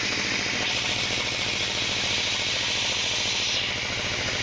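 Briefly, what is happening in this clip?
Band sawmill running steadily, the blade cutting through kenanga wood over the machine's hum.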